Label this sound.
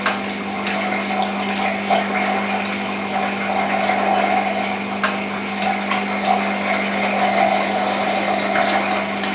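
washing machine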